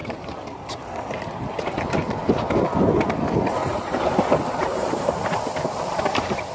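Skateboard wheels rolling over a concrete bowl: a steady rough rumble with many small clicks. There is one sharper knock near the end.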